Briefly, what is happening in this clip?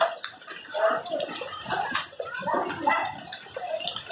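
Hailstorm: rain and runoff water gurgling and splashing unevenly, with scattered sharp taps of hailstones striking.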